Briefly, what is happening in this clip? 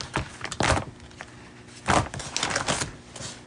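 Plastic card-sleeve pages in a ring binder being turned: several short crinkles and flaps of stiff plastic.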